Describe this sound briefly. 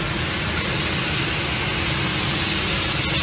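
Steady industrial plant noise: a continuous rushing sound with a low, even hum underneath.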